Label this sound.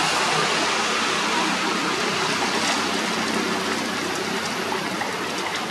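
ambient noise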